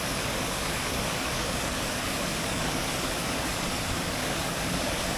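Steady rushing of water from a rocky stream and waterfall.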